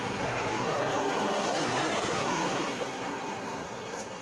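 Ocean surf washing on the beach, swelling to a peak about halfway through and easing off, with some wind on the microphone.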